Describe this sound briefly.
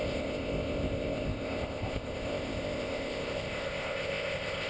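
Electric motor and propeller of a HobbyKing EPP-FPV radio-controlled plane droning in flight, heard from the on-board camera with a rush of airflow.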